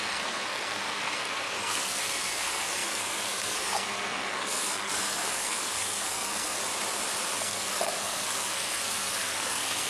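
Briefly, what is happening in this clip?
FB-CFBC automatic water cup filling and sealing machine running: a steady mechanical clatter and hiss.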